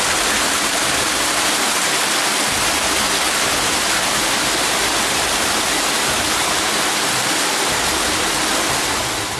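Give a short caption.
Mountain stream running over rocks.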